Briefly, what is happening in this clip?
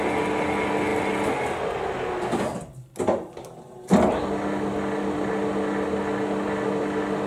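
Center lathe running with a steady motor and gearbox hum during an internal threading pass.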